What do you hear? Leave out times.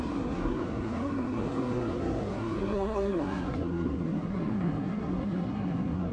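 Race truck's engine heard from on board, running hard around a short oval. The engine note climbs on each straight.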